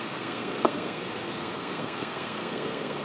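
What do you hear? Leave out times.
Steady outdoor background hiss with four faint, sharp clicks.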